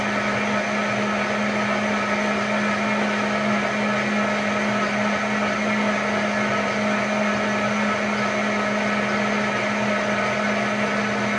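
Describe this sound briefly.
High-speed countertop blender running steadily on its hot setting, liquefying beetroot and carrot into juice, with a steady hum.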